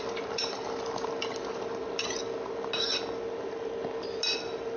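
Metal spoon clinking and scraping against a ceramic bowl, a few separate knocks, as beaten eggs are poured into a hot oiled frying pan and sizzle faintly. A steady hum runs underneath.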